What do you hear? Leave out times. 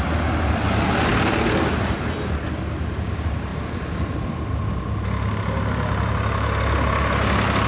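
Vehicle engine running steadily at road speed, with wind and road noise.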